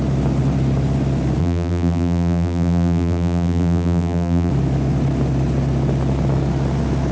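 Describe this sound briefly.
Light aircraft's engine and propeller droning steadily in flight, heard from inside the cabin.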